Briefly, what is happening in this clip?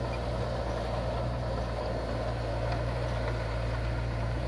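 Diesel engine of heavy earthmoving machinery running steadily under load, its note dipping briefly a few times.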